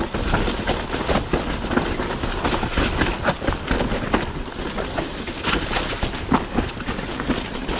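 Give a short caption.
Mountain bike riding fast down a rough trail: a constant dense clatter and rattle of tyres, chain and frame over rocks and roots.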